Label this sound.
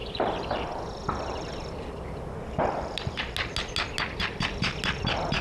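stake tapping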